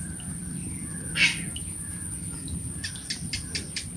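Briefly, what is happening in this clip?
Birds calling.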